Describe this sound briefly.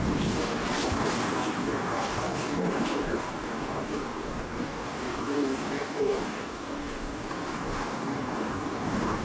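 Ocean surf and wind, a steady wash of breaking waves that rises and falls in slow surges, with a few faint clicks.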